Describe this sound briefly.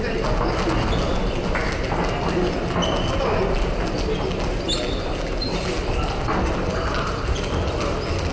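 Amateur boxing bout in a large hall: irregular knocks and thuds of the boxers' footwork and gloved punches in the ring, over a steady hall hubbub with shouting voices from around the ring.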